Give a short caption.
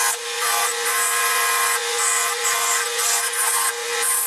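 An old electric motor with a wire wheel on its shaft runs with a steady hum while a small metal knife is held against the spinning wire wheel, giving repeated scratchy brushing strokes as the dirt is scrubbed off.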